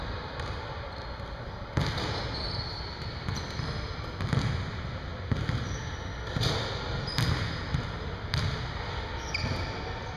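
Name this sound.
basketball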